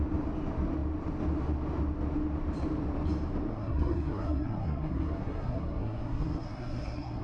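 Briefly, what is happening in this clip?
MTR M-train electric multiple unit running at speed, heard from inside the car: a continuous rumble of wheels on rail under a steady hum.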